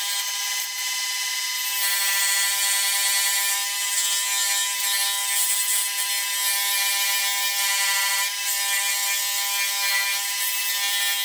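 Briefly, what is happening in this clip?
Bench scroll saw running steadily, its reciprocating blade cutting through a small piece of wood: a constant motor hum under a high rasping cutting noise that grows and fades as the piece is turned and fed.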